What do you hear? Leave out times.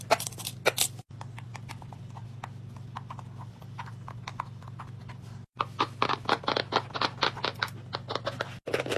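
Fidget toys being pressed and popped: runs of quick sharp clicks and pops that stop and restart a few times.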